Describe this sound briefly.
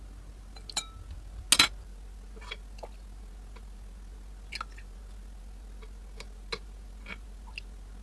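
Steel ladle clinking and scraping against a metal pressure-cooker pot and a steel glass while oil is skimmed off a simmered curry: scattered light clinks.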